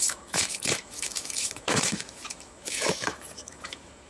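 Oracle cards being handled and drawn from a deck, a few short papery snaps and rustles spaced over the seconds.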